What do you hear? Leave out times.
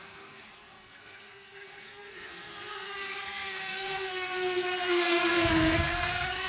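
Walkera F210 racing quadcopter's motors and propellers whining in flight, the pitch wavering as the throttle changes.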